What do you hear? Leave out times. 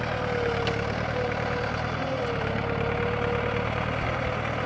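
Tractor engine running steadily under load while pulling a disc plough through the soil, with a wavering whine over the engine note; it grows gradually louder as the tractor approaches.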